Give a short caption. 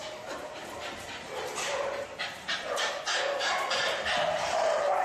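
Dogs barking.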